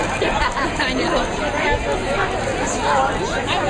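Crowd of spectators chatting, many indistinct voices overlapping.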